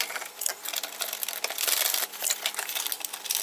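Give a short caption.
Irregular light clicks and metallic taps as a thin sheet-metal cabin air filter bracket is handled and fitted back into place over the filter housing.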